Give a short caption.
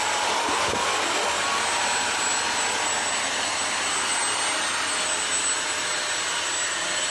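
Bissell CrossWave wet-dry floor cleaner switched on, its suction motor and brush roll running with a steady whine as it is pushed back and forth over a wet rug.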